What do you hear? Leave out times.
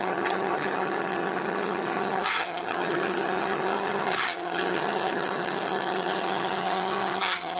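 Small electric motor from a Shimizu water pump spinning up a homemade four-blade forage chopper through a V-belt.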